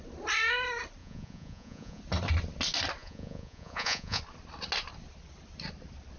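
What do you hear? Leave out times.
Kitten purring steadily, with three meows.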